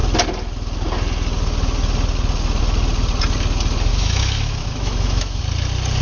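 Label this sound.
car engine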